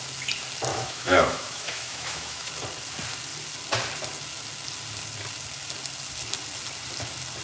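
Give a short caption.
Jamaican festival dumplings deep-frying in a pot of hot oil: a steady sizzling hiss with a few sharp cracks scattered through it.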